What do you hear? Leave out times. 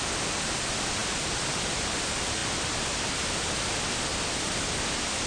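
Loud, steady static hiss with nothing else audible: the lecture recording's audio signal has dropped out, leaving only noise.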